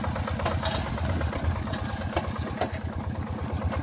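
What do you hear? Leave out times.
Single-cylinder diesel engine of a Yanmar two-wheel hand tractor running steadily with a fast, even chugging, under load while it drags a comb leveller through flooded paddy mud to smooth the ploughed soil.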